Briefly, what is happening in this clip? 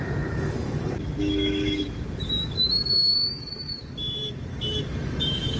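Busy road traffic crossing a railway level crossing: engines running and several vehicle horns honking in short toots.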